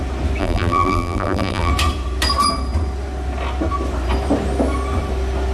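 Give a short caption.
Caterpillar 320 GC crawler excavator climbing onto a trailer: its diesel engine running steadily under irregular sharp clanks and short squeals of the steel track links against the steel ramp and deck.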